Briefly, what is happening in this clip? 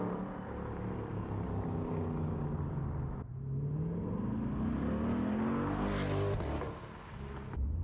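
C8 Corvette's 6.2-litre V8 through an ArmyTrix aftermarket exhaust, driven hard.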